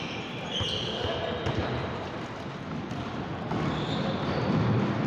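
A basketball being dribbled and bouncing on a hardwood gym floor. Sneakers squeak in short high squeals as players run and cut.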